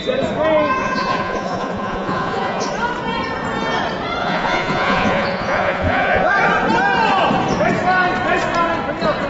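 Basketball being dribbled on a gym's hardwood floor during live play, with scattered shouts from players and spectators echoing in the gym.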